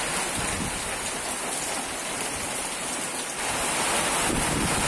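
Heavy rain falling on a corrugated veranda roof and the garden: a steady hiss that swells louder and deeper near the end.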